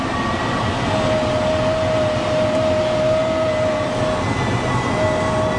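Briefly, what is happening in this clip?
Steady rush of air over a DG-300 glider's canopy in flight, heard inside the cockpit. Faint high tones come and go and waver slightly in pitch.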